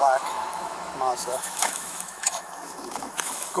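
Steady cabin noise inside a Ford patrol car, with a few sharp clicks and two brief snatches of a voice.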